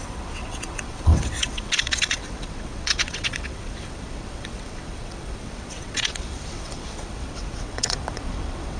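Handling noise of a small die-cast model pickup turned over in the fingers: scattered light clicks and taps of fingertips and plastic, with a soft thump about a second in.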